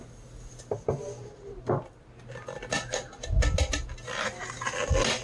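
A steel grinder jar being emptied of fine ground moong dal powder into a steel plate: a run of light metal taps and scrapes against the rim, mostly in the second half, with the soft hiss of the powder sliding out.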